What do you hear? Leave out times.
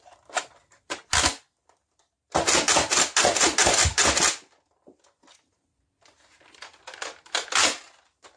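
Nerf Mega foam-dart blaster being primed and fired repeatedly: a string of loud, sharp pops and plastic clacks.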